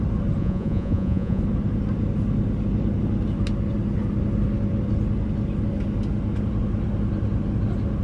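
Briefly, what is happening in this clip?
Passenger train running at speed, heard from inside the carriage.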